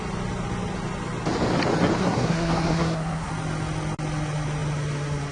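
Mercedes Formula 1 car's 1.6-litre turbocharged V6 hybrid engine running at low revs on the slow lap after the race, heard through the team radio. A burst of hiss comes in about one and a half seconds in, and the engine note shifts as it passes. The radio line drops out briefly twice.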